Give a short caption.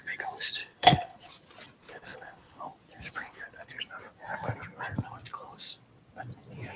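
Low whispered speech.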